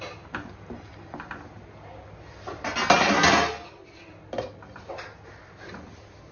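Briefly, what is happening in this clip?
Cookware clatter.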